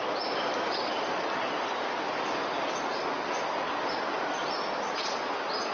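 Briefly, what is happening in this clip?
Outdoor ambience.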